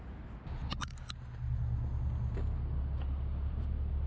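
A low, steady rumble that grows stronger partway through, with a quick cluster of sharp clicks about a second in.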